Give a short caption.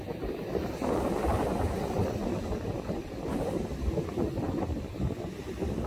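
Storm wind buffeting the microphone in heavy, uneven gusts, with surf rushing underneath.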